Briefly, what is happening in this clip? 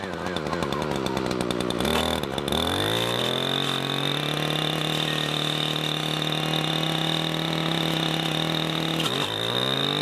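Echo SRM-3020T two-stroke brush cutter running at full throttle with a Forester 9-inch carbide-tipped chainsaw-tooth blade. The engine bogs down and picks back up several times as the blade bites into chokecherry stems.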